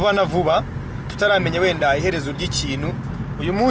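A man's voice in a car's cabin, coming in three stretches with short gaps, over a steady low hum from the car's engine and road noise.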